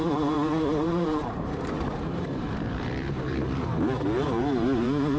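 Yamaha YZ250 single-cylinder two-stroke motocross engine revving hard, its pitch wavering rapidly up and down as the throttle is worked. It eases off about one and a half seconds in and pulls hard again near the end.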